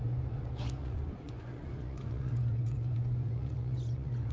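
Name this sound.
boat engine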